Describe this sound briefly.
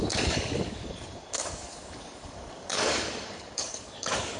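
Honour guards' boot heels striking the pavement in a slow, measured ceremonial march.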